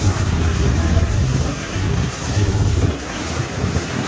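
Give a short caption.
Motorboat running at speed while towing a wakeboarder, with its wake churning behind it. Heavy wind buffets the microphone in uneven low gusts.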